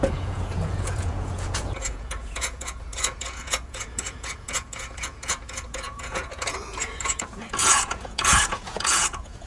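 Metal clamp hardware being tightened down on an aluminium milk-can lid with a wrench: a quick run of light metallic ticks, then about six louder scraping strokes in the second half.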